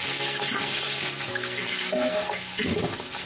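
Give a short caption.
Sliced onions sizzling as they fry in hot ghee in a steel pot.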